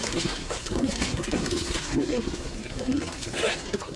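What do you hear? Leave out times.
Sea water sloshing and splashing around a camera held at the surface by a swimmer, coming and going unevenly as waves wash over it.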